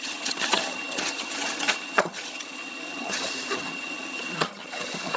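Hockey trading cards and their packaging being handled, a dense rustling with many small sharp clicks and scrapes.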